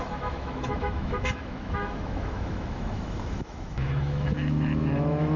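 Road traffic passing on a busy multi-lane street. About three and a half seconds in, a vehicle horn starts a long blast that is held for about two seconds.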